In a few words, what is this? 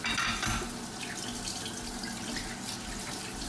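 water tap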